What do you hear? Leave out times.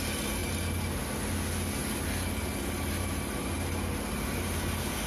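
Steady low engine hum that swells and fades slightly, like a motor idling.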